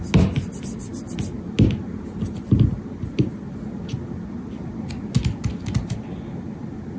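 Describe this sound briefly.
Hard clicks and knocks of bike computer mounts being handled and set down on a tabletop.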